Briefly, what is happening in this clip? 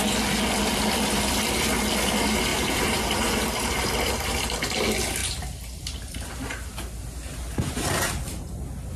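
Liquid ballast rushing out of a tractor tire's valve, pushed by the air pressure in the tire, and pouring through a hose into a plastic bucket.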